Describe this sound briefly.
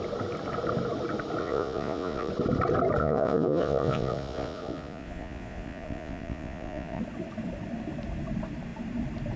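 Underwater sound through a camera housing.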